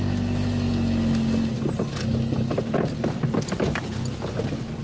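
A car engine running, heard from inside the cabin, with a steady hum for the first couple of seconds. From about two seconds in, irregular knocks and clatters come in as the car moves over rough ground.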